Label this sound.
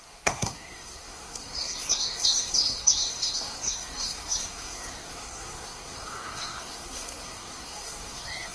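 songbird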